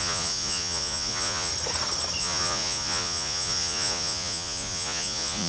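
Night insect chorus in tropical jungle: a steady high-pitched buzz with an evenly repeating chirp above it, a few pulses a second. Faint scattered rustling steps on the forest floor underneath.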